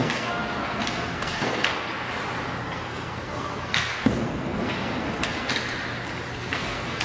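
Ice hockey play in an arena: skates scraping the ice and sharp knocks of sticks, puck and boards, scattered through, the loudest a pair of knocks about four seconds in, over a steady rink hum and echo.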